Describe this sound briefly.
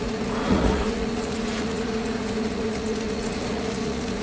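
Wine pan sauce simmering steadily in a sauté pan on a gas burner, under a steady low hum.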